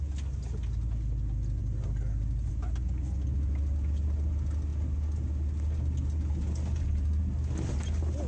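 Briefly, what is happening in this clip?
A vehicle's engine running steadily at low speed, heard from inside the cab as a constant low drone, with occasional knocks and clatters as it drives over a rough dirt trail.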